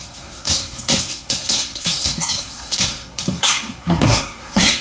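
A dog giving a string of short, sharp barks and yips at irregular intervals, with a louder one about four seconds in.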